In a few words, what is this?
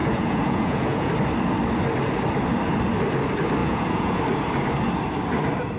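train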